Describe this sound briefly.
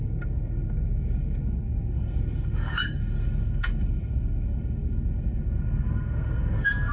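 Pickup truck idling, a steady low rumble heard inside the cab.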